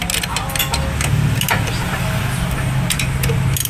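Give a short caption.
Irregular light metallic clicks and taps of a steel bar tool against the wheel hub of an Isuzu Elf truck as the hub nut's lock is set. A low steady hum sits underneath.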